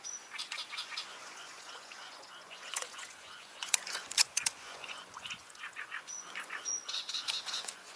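Small birds chirping over and over, with a few sharp clicks about two and a half to four and a half seconds in.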